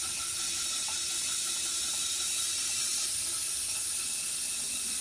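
Steady hiss from a gas-fired 1-inch scale Minnie live-steam traction engine in steam.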